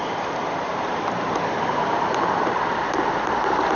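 Low, steady outdoor background hiss, with a few small sharp clicks in the second half from handling a handheld camera as it pans.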